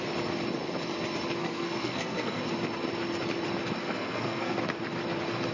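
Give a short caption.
Steady roar of strong wind and rough, whitecapped sea on an offshore platform, with a steady machinery hum running underneath.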